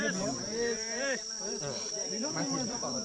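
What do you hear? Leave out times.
Several people's voices overlapping at once, with a steady high chirring of crickets behind.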